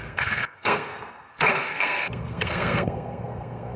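Collision-repair shop work sounds cut quickly together: sharp metal bangs and clanks, then a lower steady hum near the end.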